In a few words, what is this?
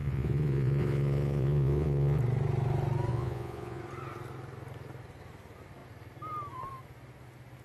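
motorcycle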